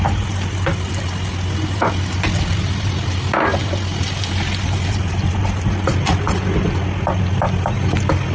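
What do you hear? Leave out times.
Wooden spatula stirring in a nonstick frying pan of melted butter and garlic, with irregular sharp taps and scrapes against the pan over a steady low hum.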